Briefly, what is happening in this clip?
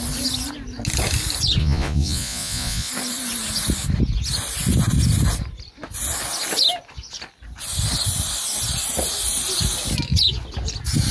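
Aerosol spray-paint can hissing in a string of bursts, each broken off by a brief pause.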